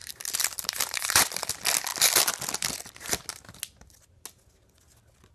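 Foil trading-card pack crinkling and tearing as it is opened, a dense crackle for about three and a half seconds, then a few light clicks.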